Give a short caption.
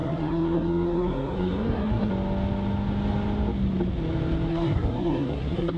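MINI hatchback's engine heard from inside the cabin on a track lap, over steady road and tyre noise.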